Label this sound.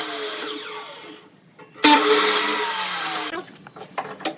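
miter saw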